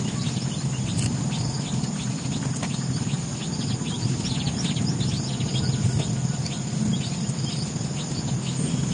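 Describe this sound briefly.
Dusk chorus of insects and birds by a tropical river.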